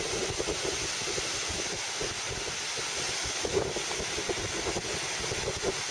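Strong wind rumbling on the microphone, with small lake waves washing onto the sandy shore underneath.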